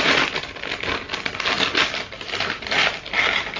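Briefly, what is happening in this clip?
Paper bag crinkling and rustling in irregular bursts as hands pull it open.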